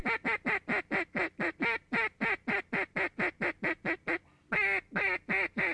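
A fast run of duck quacks, about five a second, each note dropping in pitch. There is a short break near the middle before the run picks up again.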